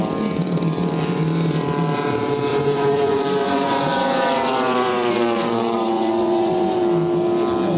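Propeller engines of radio-controlled scale warbirds, Douglas A-1 Skyraider models among them, flying in formation: a steady drone of several engines. The pitch drops about five seconds in as the planes pass.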